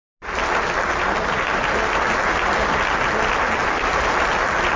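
A crowd applauding, steady clapping that starts suddenly about half a second in.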